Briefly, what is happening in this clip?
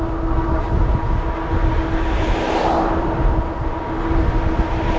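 Wind rumble and road noise from riding an electric bike on a street, with a steady whine throughout.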